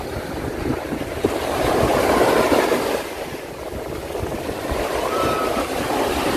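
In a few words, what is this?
waves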